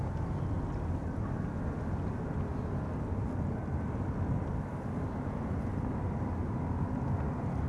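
Steady low rumble of a large car ferry's engines as it berths, with a faint steady hum above it.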